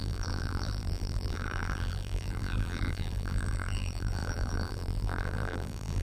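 Small birds chirping in woodland over a repeated shuffle of steps on a dry path, with a low rumble on the microphone.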